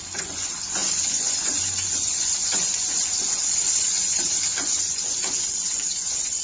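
Cashew nuts and cumin seeds sizzling steadily in hot oil in a pan, with a wooden spatula stirring them and making faint light scrapes every second or so.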